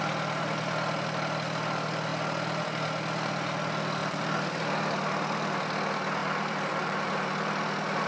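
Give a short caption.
Engine of a 1953 Allis-Chalmers IB tractor, a four-cylinder, running steadily while the tractor is driven.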